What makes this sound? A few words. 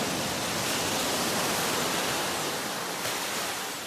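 ocean waves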